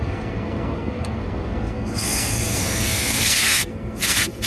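R-22 refrigerant hissing out of a charging hose as the line is purged at the manifold fitting: a continuous hiss of about a second and a half starting two seconds in, then a couple of short spurts near the end, over a steady low rumble.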